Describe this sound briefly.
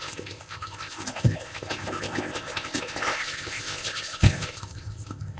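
Water gushing into a plastic storage tank from its inlet, switched on and off by a float-switch-controlled solenoid valve.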